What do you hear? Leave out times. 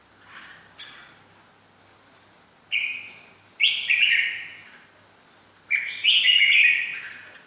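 Caged red-whiskered bulbul singing.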